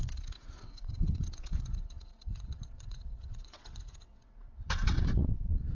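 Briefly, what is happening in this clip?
Wind buffeting the microphone, with a run of clicks and rattles as a landing net holding a trout is hauled up out of the water.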